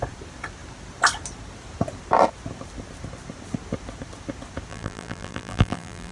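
Liquid paint being squeezed and dropped onto a wet painting surface: two short wet splats, the second louder, then a quick run of small drip ticks with one sharper click near the end.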